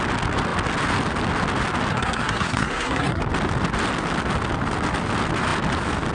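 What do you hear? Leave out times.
Wind blowing across the microphone: a loud, steady rush with low rumbling buffets.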